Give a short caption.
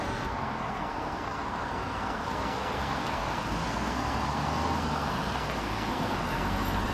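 Road traffic: cars passing on a main road, a steady wash of tyre and engine noise.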